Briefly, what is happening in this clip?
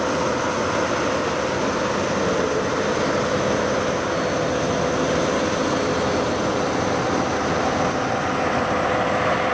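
Parked diesel semi trucks idling: a loud, steady drone with a constant mid-pitched hum running through it, unchanging throughout.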